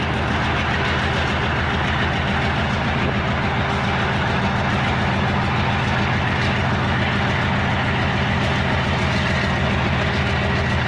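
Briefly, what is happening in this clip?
GE C36-7i diesel-electric locomotive's 16-cylinder diesel engine working under load as it pulls a freight train away, a steady low pulsing throb that grows gradually louder as the locomotive draws nearer.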